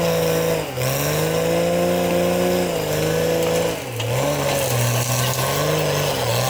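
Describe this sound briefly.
Caterpillar D6R XL crawler bulldozer's diesel engine working under load while pushing brush, its pitch dropping and climbing back again and again.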